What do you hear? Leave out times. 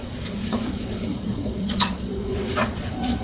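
Raw potato cubes scooped by hand off a wooden chopping board and dropped into a steel bowl of water, giving scattered light knocks and clinks against the bowl.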